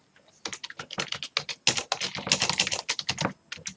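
Typing on a computer keyboard: a quick, uneven run of keystrokes that begins about half a second in and stops just before the end.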